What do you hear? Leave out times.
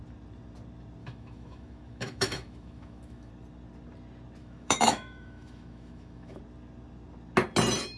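Kitchenware clinking and clattering: pots, utensils and dishes knocked and set down, in about five short bursts, some leaving a brief metallic ring.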